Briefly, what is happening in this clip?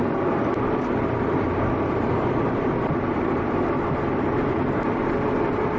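Farm tractor's diesel engine running steadily, heard from inside the cab.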